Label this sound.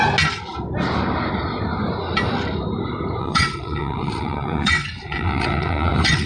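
tyre lever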